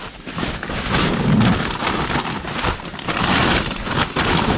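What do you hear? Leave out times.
Rustling and crinkling of a thin reflective foil-like sheet and tent fabric as someone moves about inside a small tent, coming in irregular swells.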